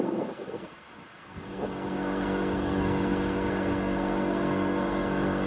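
Tractor engine running steadily at an even speed, coming in about two seconds in.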